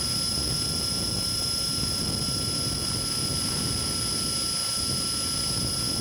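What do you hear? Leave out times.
Onboard sound of an Align T-REX radio-controlled helicopter in flight, heard from the camera mounted on it: a steady high-pitched whine over a constant rushing noise from the rotors and wind.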